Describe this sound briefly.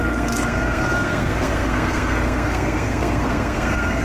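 Steady outdoor background rumble with an even hiss and a faint steady high tone, like distant traffic or a far-off aircraft.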